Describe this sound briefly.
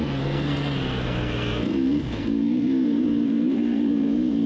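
KTM 300 two-stroke dirt bike engine running under throttle on a dirt-trail climb.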